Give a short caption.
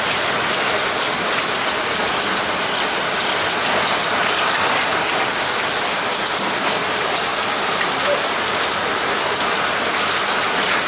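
Steady rain falling and splashing on a city street.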